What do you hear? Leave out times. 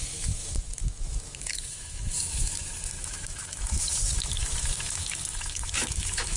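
Egg frying in hot bacon grease in a cast iron skillet.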